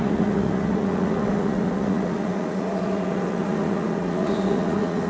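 Steady low electrical hum over faint hiss.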